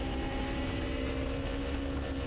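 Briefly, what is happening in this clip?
Gabro Stage 3-tuned Aprilia Tuono V4 motorcycle engine under way. Its revs climb steadily and drop back sharply at the shifts, several times over.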